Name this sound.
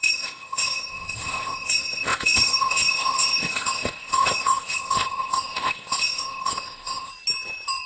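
bell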